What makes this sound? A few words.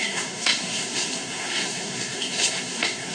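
tubing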